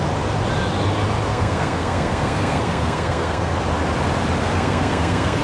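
A ship's engine drones steadily, low and even, under a rush of wind and water.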